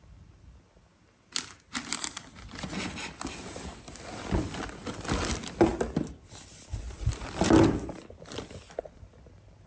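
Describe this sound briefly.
Thin plastic packaging bag crinkling and rustling as a garment is handled and pulled out of it.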